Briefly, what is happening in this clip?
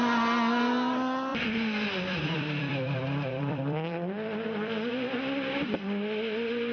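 Rally car engines revving hard through bends, the pitch dropping as the drivers lift off and climbing again as they accelerate away.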